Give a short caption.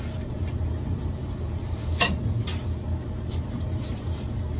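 Knife filleting a whole snapper on a cutting board: irregular crackling and scraping strokes as the blade cuts through scales, skin and flesh, with a few sharper knocks.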